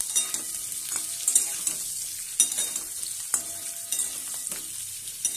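Boiled whole potatoes sizzling as they fry lightly in hot oil in a metal kadai, with a steady high hiss. A metal spatula scrapes and knocks against the pan about eight times as the potatoes are turned.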